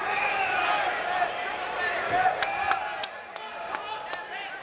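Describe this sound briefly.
Many spectators and coaches talking and shouting over one another throughout.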